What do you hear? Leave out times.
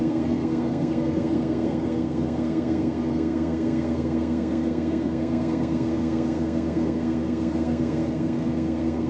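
Airliner cabin noise during the climb after takeoff: a steady rush of engines and airflow with a constant low two-note hum.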